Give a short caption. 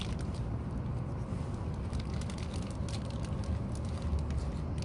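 E5 series Shinkansen heard from inside the passenger cabin as the train pulls out of the station and gathers speed.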